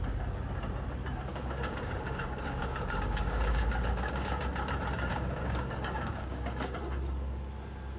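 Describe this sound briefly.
Mini bulldozer's diesel engine running under load.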